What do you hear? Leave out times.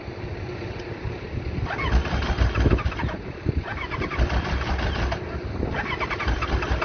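2003 Yamaha RX1 snowmobile's 1000cc four-cylinder four-stroke engine running.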